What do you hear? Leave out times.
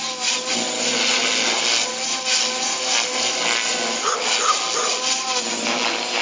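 JR Forza 450 electric RC helicopter in flight: the 3,500 kV motor gives a high steady whine over the buzz of the spinning rotor blades, and the pitch rises and falls as it manoeuvres.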